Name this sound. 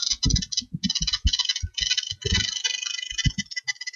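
clicks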